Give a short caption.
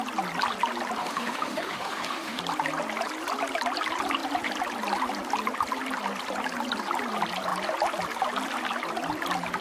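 Steady trickling, running water: a continuous wash flecked with many small splashes, with a low wavering undertone beneath it.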